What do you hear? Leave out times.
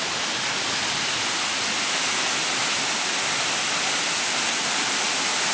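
A waterfall about 20 m high, rushing steadily, the noise slowly growing louder.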